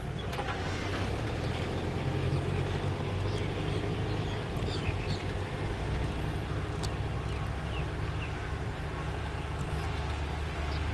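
Kubota tractor's diesel engine running steadily under load as it pulls a disc harrow through tilled soil.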